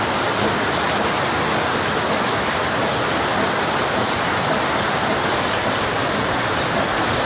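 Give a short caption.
Heavy monsoon rain falling steadily on the ground and roofs, a constant, even hiss that never lets up.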